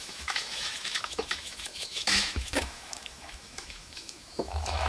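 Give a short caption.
Crinkling of a plastic snack packet and scattered sharp knocks and clinks of steel cups and pots set down on a camp table.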